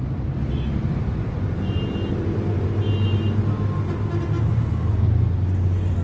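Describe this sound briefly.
Busy street traffic: a continuous rumble of car and heavier vehicle engines passing and idling, swelling and fading as vehicles move, with a few short horn toots and scattered knocks.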